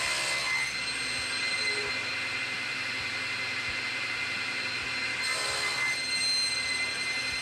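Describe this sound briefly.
Table saw running at speed with a steady high whine.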